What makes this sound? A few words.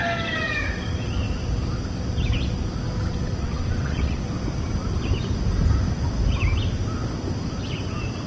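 rooster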